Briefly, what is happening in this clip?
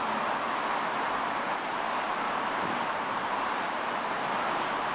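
Steady hiss of road traffic on a city street, an even wash of passing tyres and engines with no single vehicle standing out.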